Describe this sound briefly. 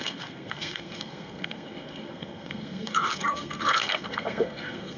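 A whole rohu fish being cut on a boti, a fixed curved blade: two short bursts of crunchy cutting and scraping.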